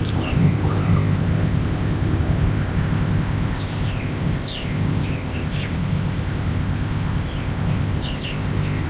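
Steady low outdoor rumble with faint, short high chirps scattered through it, several of them falling in pitch.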